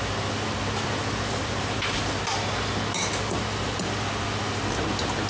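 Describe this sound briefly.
Kitchen dishes and utensils being handled on a counter: scattered clinks and knocks.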